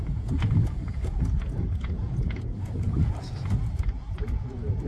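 Low rumbling of wind and sea around a fishing boat at sea, with scattered light clicks.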